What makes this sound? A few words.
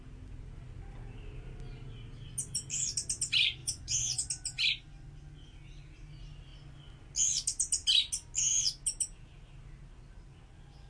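thrush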